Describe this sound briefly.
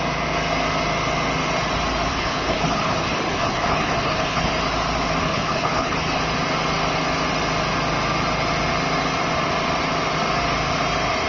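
Sandvik DT820 drilling jumbo's diesel engine running steadily while its hydraulic booms are moved.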